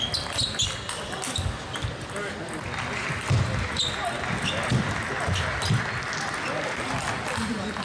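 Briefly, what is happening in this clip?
Table tennis rally: the ball clicking off the bats and the table in short, irregular knocks, in a reverberant sports hall.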